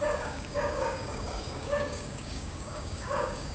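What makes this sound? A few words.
dog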